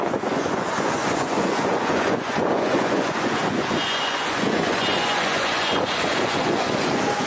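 Wind buffeting the microphone over road noise from a moving car among a convoy of cars on a highway. A few faint high beeps come in the second half, and the sound cuts off abruptly near the end.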